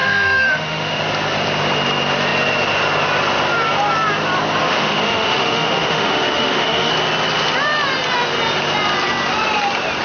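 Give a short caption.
Diesel engine of a cab-over tractor truck pulling a parade float, running steadily at low speed, with people's voices and calls around it.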